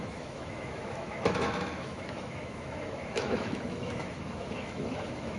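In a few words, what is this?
ladle stirring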